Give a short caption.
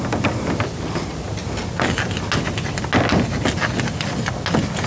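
Chalk tapping and scratching on a blackboard as words are written out: a string of sharp, irregular taps, some coming in quick runs.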